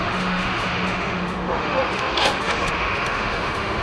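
Fire engine idling in the street below, a steady low engine hum with no siren.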